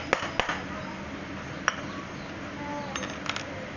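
Metal clicks and clinks from a steel padlock and its brass keys being handled: a few sharp clicks in the first second, then keys clinking as they are set down on a stone floor near the end.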